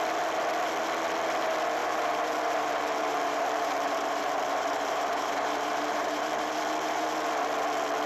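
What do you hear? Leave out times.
Suzuki RMX250S dirt bike's single-cylinder two-stroke engine running steadily at road speed, with wind rushing past the microphone.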